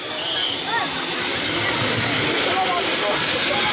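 Wheels of a sky cycle rolling along a steel cable: a steady rushing rumble that grows louder as the ride comes closer, with faint children's voices behind it.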